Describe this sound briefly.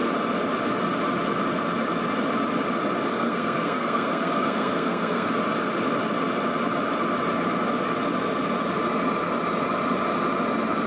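Inside-cabin sound of a Lockheed L-188 Electra's four Allison 501 turboprop engines running steadily, with the aircraft low on approach and its flaps lowered. It is a steady drone of several held engine and propeller tones over a rush of air, with no change in pitch or loudness.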